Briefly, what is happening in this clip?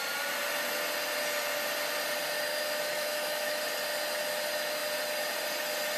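DeWalt benchtop thickness planer running with a steady high motor whine.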